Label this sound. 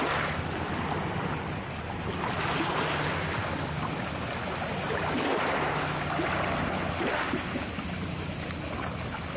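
waves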